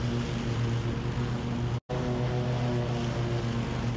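Toro TimeCutter SS5000 zero-turn riding mower's engine running steadily as the mower drives across grass. The sound cuts out for an instant about two seconds in.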